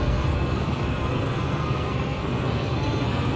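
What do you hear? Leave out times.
A truck-mounted Rotobec 910 knuckleboom loader working off a Western Star's diesel engine, which runs steadily under the hydraulic load while the grapple loads brush.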